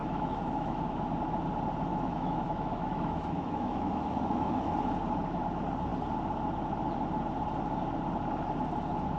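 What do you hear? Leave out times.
A car driving: steady engine and tyre road noise with a constant hum.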